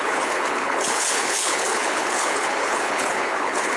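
Crinkly cat toys with shiny streamers being batted by a kitten's paws: a few short rustling crinkles about a second in, over a steady hiss.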